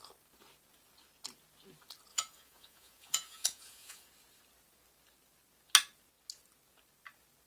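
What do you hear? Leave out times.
Close-miked mouth sounds of eating chili.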